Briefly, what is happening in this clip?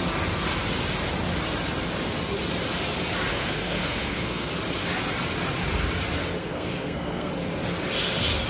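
DMG DMU 50 ERGOline machining centre running, a steady whir and hiss from inside its enclosure.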